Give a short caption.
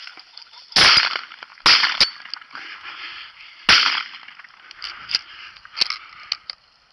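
Shotgun shots at a flushed pheasant.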